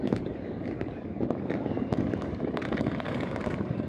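Many fireworks and firecrackers going off together: a steady, irregular crackle of pops and bangs over a low rumble, with a few short whistles.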